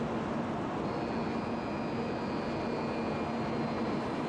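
Steady running noise of an N700A Shinkansen train standing at the platform. A faint high whine joins about half a second in.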